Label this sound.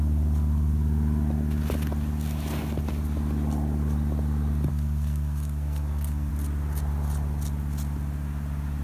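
engine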